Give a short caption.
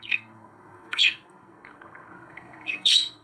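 Budgerigars chirping.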